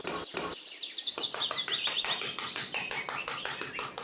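A small bird chirping fast, each chirp a short high note falling in pitch, over a quick run of sharp clicks.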